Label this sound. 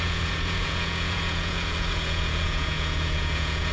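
quad engine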